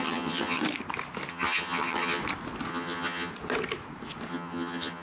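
Irregular light clicks and ticks of a hand tool and small screws being worked as the front screws of a motorcycle handguard are driven in.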